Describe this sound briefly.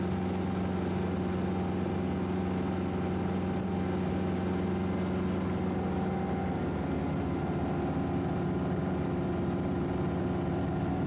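MerCruiser 470 3.7-litre four-cylinder petrol sterndrive engine running steadily.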